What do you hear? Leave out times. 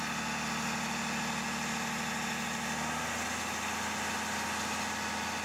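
Stock 24-valve Cummins 5.9-litre turbo-diesel straight-six in a 2002 Dodge Ram idling steadily.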